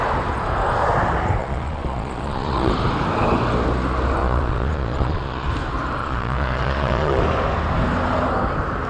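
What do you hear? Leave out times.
Wind rushing over the microphone of a camera on a moving bicycle.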